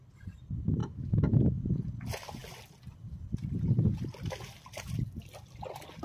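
Water splashing and sloshing beside a small fishing boat in several bursts, the loudest about half a second in and again about three and a half seconds in.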